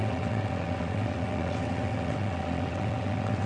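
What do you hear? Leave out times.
Wooden spoon stirring mince and gravy in a stainless steel pot, with faint scattered scrapes and knocks, over a loud steady low hum with a thin whine above it.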